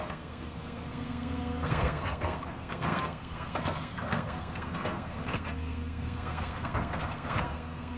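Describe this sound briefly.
Diesel engine of a hydraulic excavator running steadily under load.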